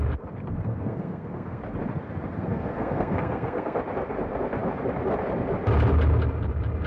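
Rumbling noise of a diesel-electric locomotive's train rolling on the rails, building up as it gathers speed. About five and a half seconds in it gives way to a steadier low engine hum, as heard inside the locomotive cab.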